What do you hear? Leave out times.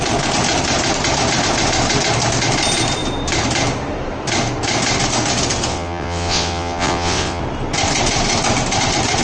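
Fast, continuous typing on a Facit office typewriter.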